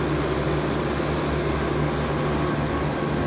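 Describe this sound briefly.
David Brown tractor engine running at a steady pitch, a constant drone while on the move along the road.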